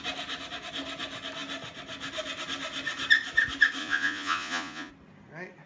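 Flush-cut saw cutting off a protruding wooden dowel flush with a chair seat, in quick, even back-and-forth strokes. The sawing stops about four and a half seconds in and starts again near the end.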